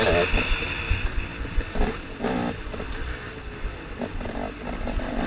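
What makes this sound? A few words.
dirt bike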